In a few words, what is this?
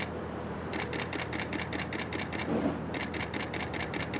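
camera shutter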